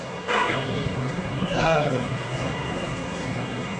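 A short vehicle horn toot about half a second in, over a steady low rumble; a falling pitched sound follows near the middle.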